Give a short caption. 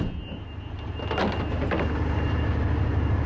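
A cab warning buzzer in a Hino box truck sounds a steady high-pitched tone over a low engine rumble.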